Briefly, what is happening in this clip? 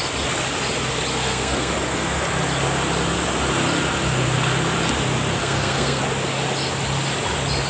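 Outdoor ambience: a steady high insect buzz.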